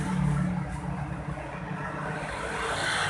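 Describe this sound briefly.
Road traffic passing on a wet street.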